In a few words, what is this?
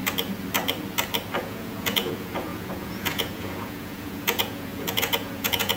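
computer clicks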